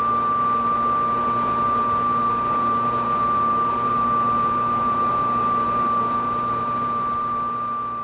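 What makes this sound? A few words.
electrical whine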